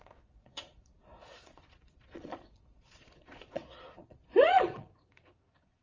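Close-up chewing and crunching of buttered corn on the cob, bitten off the cob, with a sharp click about half a second in. About four and a half seconds in comes a short hum of enjoyment that rises and falls in pitch, the loudest sound.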